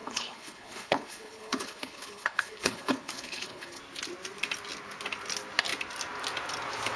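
Ratchet wrench clicking in short irregular runs, with metal clinks, as a spark plug is unscrewed with a 5/8-inch spark plug socket.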